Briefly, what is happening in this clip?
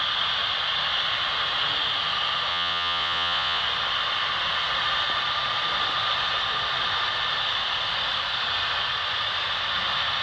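Steady whirring hiss of a long HO-scale model coal train rolling along its track, with faint steady tones running through it.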